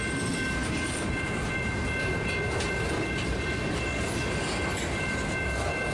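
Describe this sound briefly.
Freight cars (gondolas, covered hoppers and tank cars) rolling steadily past on the rails, their wheels rumbling and clacking over the rail joints, with a few louder clanks. A steady high-pitched whine runs through the whole passage.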